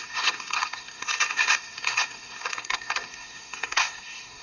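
Rustling and crinkling handling noise close to the microphone, with one sharp click about four seconds in.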